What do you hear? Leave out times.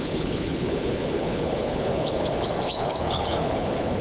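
Outdoor ambience.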